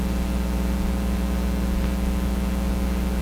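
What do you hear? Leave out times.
Room tone: a steady low electrical hum with a faint buzz and hiss, unchanging throughout.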